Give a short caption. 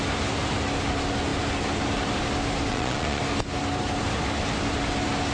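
Combine harvester and tractor running steadily while harvesting corn: a constant heavy machinery drone with two steady hums.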